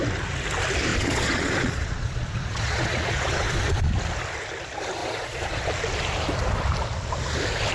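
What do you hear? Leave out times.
Steady outdoor ambient hiss that swells and fades a few times.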